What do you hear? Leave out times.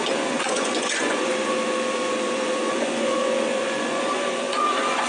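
Hitachi hydraulic excavator running while it digs and swings wet soil: a steady engine and hydraulic whine.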